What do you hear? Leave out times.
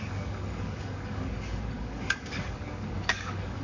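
Metal utensils clanking against cookware: about nine sharp, irregularly spaced clanks over a steady low hum.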